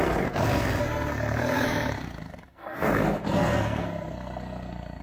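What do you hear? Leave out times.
Tiger roaring and growling: a long series of loud calls, one after another with short breaks between them.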